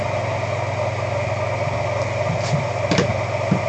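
Low steady room hum, with a few faint clicks and a soft tap near the end as plastic card top-loaders are set down on a table.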